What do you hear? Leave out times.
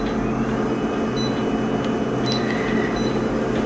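Konica Minolta bizhub C227 colour copier idling with a faint steady hum, while its touchscreen is pressed.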